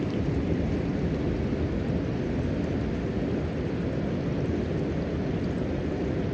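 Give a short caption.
Steady, even rush of moving water, deep and unbroken, with no distinct splashes.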